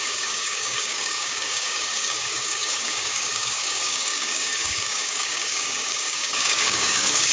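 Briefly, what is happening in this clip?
Mutton curry sizzling in an open pressure cooker pot as it is stirred with a silicone spatula: a steady frying hiss.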